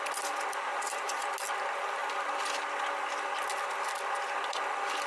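Light rustling and small scattered clicks of a disinfecting wipe and its packet as a desk is wiped down, over a steady room hum.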